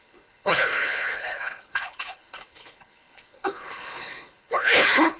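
A young man's breathless, wheezing laughter, forced out in noisy gasps with his hand over his face: one long wheeze about half a second in, a shorter one later, and the loudest fit near the end.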